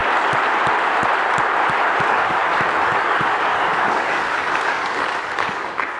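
Audience applauding, a steady round of applause that dies away near the end.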